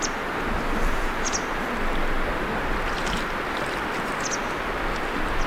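Steady rush of fast-flowing river water, with a few brief high chirps over it.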